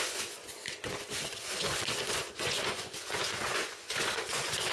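Paper and packaging rustling and crinkling as it is handled, a string of irregular crackles.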